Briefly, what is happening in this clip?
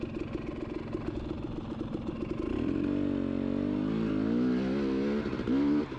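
KTM dirt bike engine on throttle on a rocky trail.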